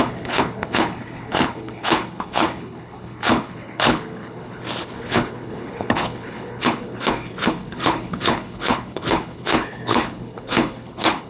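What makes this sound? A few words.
knife chopping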